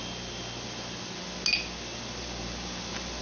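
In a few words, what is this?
spoon on glass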